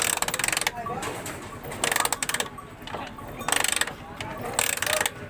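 Test wire on the starting coil's red lead sparking against the engine body in four short crackling bursts, about a second to a second and a half apart: the starting coil is producing current.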